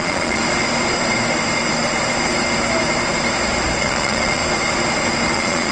Sound effects > Other mechanisms, engines, machines
Cotton Spinner machine
The deafening sound of a cotton spinning machine dating from the 1880s. Recorded on an Edirol R-09 field recorder in August 2010 at the Manchester Museum of Science and Industry (MOSI).
textile-manufacture, mosi, machine, mills, cotton, victorian, spindle, whine, weaving